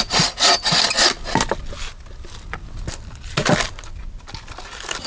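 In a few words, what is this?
saw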